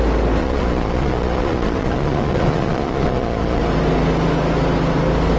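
Steady running machinery as a tipper trailer unloads barley into a grain auger: a truck engine and the auger running together. The engine note shifts slightly about one and a half seconds in.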